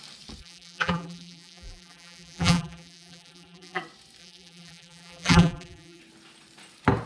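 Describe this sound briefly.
Grilled cheese sandwiches sizzling faintly on a cast iron griddle, with scattered knocks and clatter of utensils.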